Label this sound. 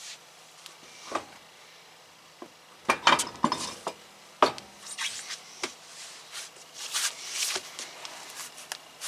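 impact wrench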